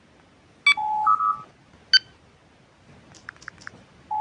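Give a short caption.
Star Trek LCARS-style computer interface beeps from a themed phone app.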